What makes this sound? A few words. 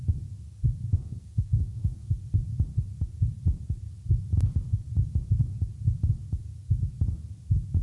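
music performance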